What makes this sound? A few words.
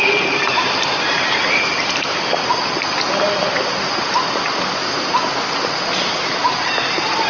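insects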